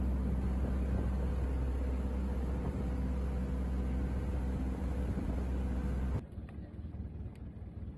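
A boat's engine running steadily with a deep low hum, cut off abruptly about six seconds in, after which only a quieter background remains.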